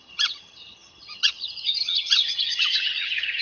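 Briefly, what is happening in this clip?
Several songbirds singing and chirping together in busy bursts, with short lulls between.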